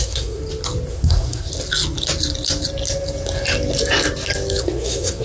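A person chewing a mouthful of French fries: a run of small, irregular clicks.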